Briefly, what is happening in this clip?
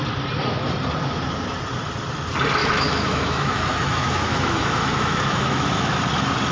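An engine running steadily, with a thin whine held over the low drone.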